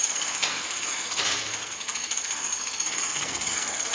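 Steady mechanical rattling with a thin high whine, like a power tool or machine running, with a few short rushes of noise over it.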